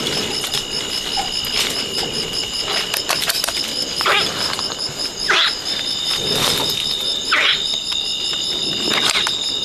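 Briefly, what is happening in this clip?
Night chorus of crickets, a steady pulsing high trill, broken by scattered sharp clicks and knocks.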